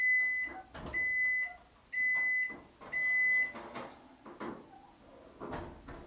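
Electric oven's timer beeping: four long beeps at one steady high pitch, about one a second, signalling the baking time is up. Then a few knocks and clatters as the round pizza pan is slid out of the oven and set on the stovetop.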